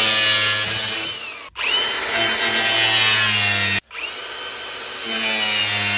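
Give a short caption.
Milwaukee Fuel cordless angle grinder cutting through a plastic honeycomb grille. It runs in about five separate bursts, each spinning up to a high whine that sags and wavers as the disc bites into the plastic, with abrupt breaks between them.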